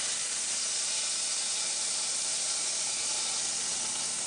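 Hot oil sizzling steadily in a frying skillet, a constant high hiss.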